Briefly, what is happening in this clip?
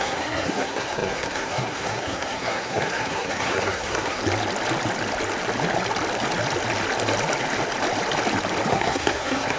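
Running water of a stream, flowing steadily.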